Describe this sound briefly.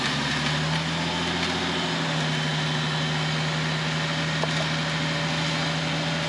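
Jeep Cherokee XJ engine running steadily while its electric front winch pulls it through deep mud.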